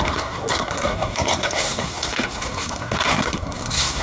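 Scattered light clicks and taps at an irregular pace, the sharpest about two seconds in and a short cluster about three seconds in.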